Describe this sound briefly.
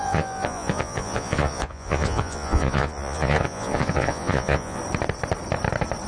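Aerial firework shells bursting in a rapid barrage: dozens of sharp bangs and crackles in quick, irregular succession.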